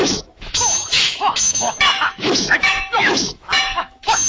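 Swords clashing in a staged film fight: a quick run of about six metallic clangs, each ringing briefly, mixed with sharp whacks.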